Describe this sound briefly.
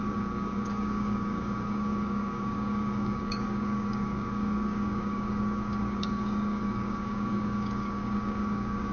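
A steady mechanical hum with a low drone and a higher tone.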